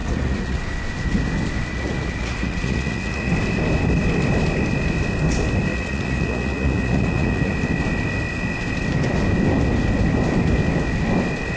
El Altar
Dia de los muertos, Tlaxcala. Tormenta llegando en la noche, grillos.
"Toussaint" mexicaine, Jour des Morts à Tlaxcala, Mexico. Orages au loin, grillons, ambiance de nuit.
Grabado con Sennheiser MKH30/50, Decoded MS
grillos, orage, grillons, dia-de-los-muertos, noche, nuit, tormenta, altar, mexico, thunder, night, tlaxcala, field-recording